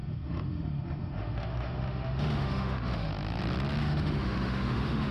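Quad ATV engines revving at the start line, then accelerating hard off the line about two and a half seconds in, the engine pitch climbing and dropping repeatedly as they shift up through the gears.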